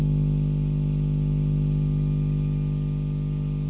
Recorded with Zoom H4. Made with an electric guitar and an amplifier.